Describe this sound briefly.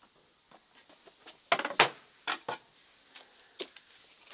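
Close-up sounds of hands peeling and seeding a roasted red pepper.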